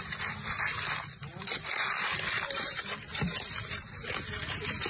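Metal digging tool chopping and scraping into dry, crumbly soil and stones: a series of sharp knocks, with a longer scraping rasp about two seconds in and the loudest knock nearly three and a half seconds in.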